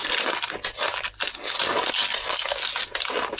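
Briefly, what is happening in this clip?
Biting and chewing frozen buckwheat ice discs, some coated with matcha powder: a dense, continuous run of crisp cracks and crunches.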